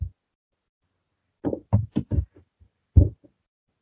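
A few dull computer keyboard and mouse taps: one shortly after the start, a quick run of four or five around the middle, and a louder one near the end.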